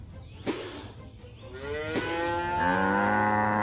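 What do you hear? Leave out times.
Cow mooing: two long moos.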